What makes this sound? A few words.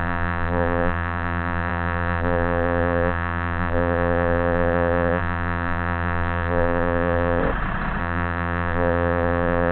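RC truck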